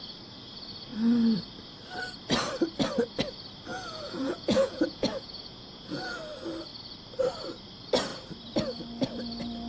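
A woman coughing harshly in repeated fits, with moaning between the coughs, the first about two and a half seconds in. Crickets chirp steadily behind.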